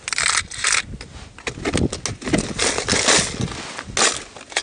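A clear plastic lure box and hard-bodied wobbler lures being handled: irregular clicks and clatter of plastic, with short rustles.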